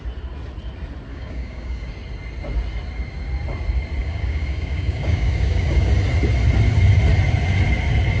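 JR East FV-E991 'HYBARI' hydrogen fuel-cell hybrid train pulling out and gathering speed past the platform: a low rumble of wheels on rail growing steadily louder. From about halfway, a steady high whine from its electric drive rises.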